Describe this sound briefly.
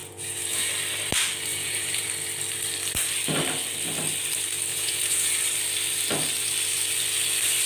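Squid pieces sizzling in hot oil in a non-stick frying pan.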